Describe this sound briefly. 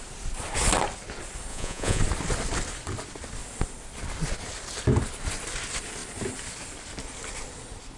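Handling noises on a wooden desk.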